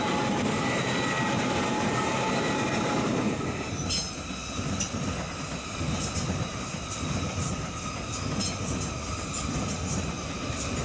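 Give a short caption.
Great Western Railway Intercity Express Trains (Class 800 series) passing at close range.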